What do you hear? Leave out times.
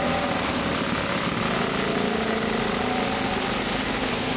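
Fountain water jets splashing, a steady rushing hiss of falling spray.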